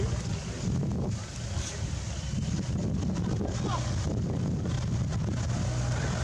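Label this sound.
jeep engine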